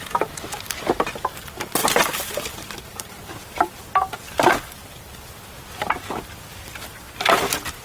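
Dry wooden sticks and poles knocking and clattering against each other as they are picked up from a pile and leaned upright against a teepee fire, a scattering of hollow knocks with the loudest about four and a half and seven and a half seconds in.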